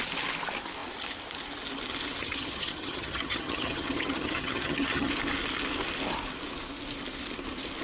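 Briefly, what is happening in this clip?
Mountain bike rolling along a dirt or gravel trail: a steady rush of tyre noise with scattered clicks and rattles.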